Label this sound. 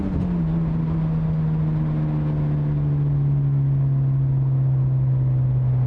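car engine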